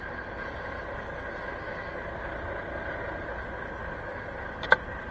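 Truck engine idling steadily, with one sharp click about four and a half seconds in.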